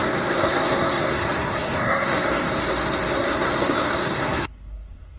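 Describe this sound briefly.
Drill motor spinning a beech-wood handle blank while sandpaper is held against it, a steady motor hum under the rasp of sanding.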